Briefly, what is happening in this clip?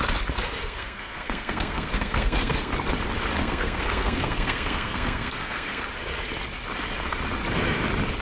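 Mountain bike riding a wet, muddy trail: tyres rolling through mud, with many small clicks and rattles from the bike and wind rumbling on the microphone.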